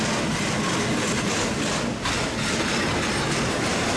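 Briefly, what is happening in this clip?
Freight train of autorack cars rolling past close by: steady rumble and clatter of steel wheels on the rails.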